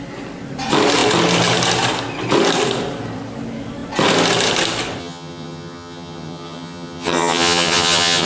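Sewing machine stitching gathered fabric in four short runs, each starting abruptly and tapering off as the machine slows, with pauses between as the fabric is repositioned.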